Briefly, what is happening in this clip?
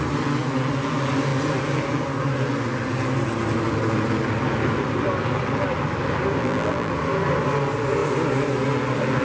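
Several outlaw karts racing on a dirt oval, their small engines running hard and overlapping in one continuous drone.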